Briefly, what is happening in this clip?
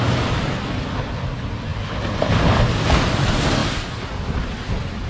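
Ocean surf breaking and washing up a sandy beach.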